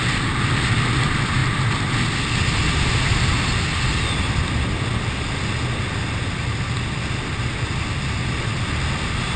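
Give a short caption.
Steady wind rushing over a helmet camera's microphone during flight under a ram-air parachute canopy, with one sharp click late on.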